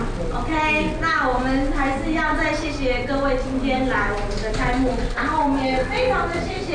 tamtamART.Taipei, Taipei City - openning
Exhibition Opening, Artists are introducing his own creations, Sony PCM D50 + Soundman OKM II